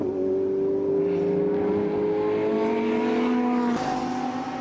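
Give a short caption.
GT race cars passing one after another at speed, engines revving hard and changing pitch in steps through gear changes, rising and falling as each car goes by.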